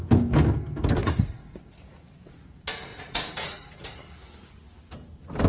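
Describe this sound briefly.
Refrigerator freezer baskets, wire and plastic, being pulled out and lifted off their slides.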